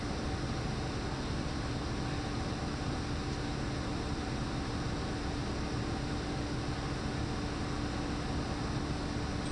Sound effects > Vehicles
2005 New Flyer D40LF Loud Engine Fan (MiWay 0518)
I recorded the engine and transmission sounds when riding the Mississauga Transit/MiWay buses. This is a recording of a 2005 New Flyer D40LF transit bus, equipped with a Cummins ISL I6 diesel engine and Voith D864.3E 4-speed automatic transmission. This bus was retired from service in 2023. This specific bus has a fairly loud fan noise from either the engine fan or the air conditioner, heard in the video.